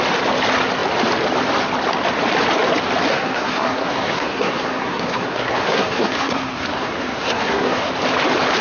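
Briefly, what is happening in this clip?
Small lake waves lapping and splashing close by: an uneven run of little slaps and gurgles over a steady wash of water.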